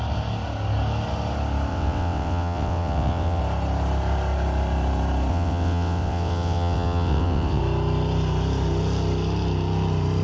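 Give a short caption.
Gas pickup truck engine running hard at high revs under load as it pulls a weight-transfer sled, loud and steady.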